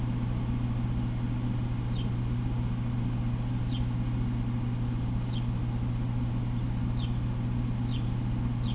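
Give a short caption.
A steady low hum.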